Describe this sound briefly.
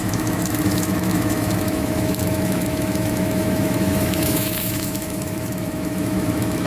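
Grouper frying in hot oil: a steady sizzle with fine crackling, over a low steady hum.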